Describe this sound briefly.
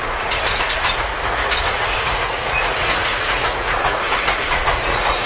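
OO gauge model tank locomotive pulling two coaches around the track: a steady whirring run with its wheels clicking rapidly over the rails and a low hum.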